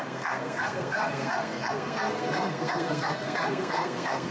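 Model GWR pannier tank locomotive's sound unit giving an even steam chuff, about three beats a second, as the model runs along.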